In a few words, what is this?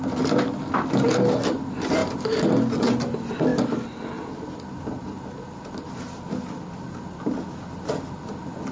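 card handling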